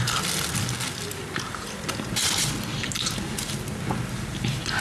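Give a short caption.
A person biting and chewing a soft sandwich close to the microphone, with soft mouth clicks and a couple of sharper crunchy bites.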